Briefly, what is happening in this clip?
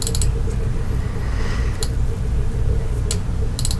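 Short, sharp computer mouse clicks, about five groups spread through, several as quick double clicks, over a low steady hum.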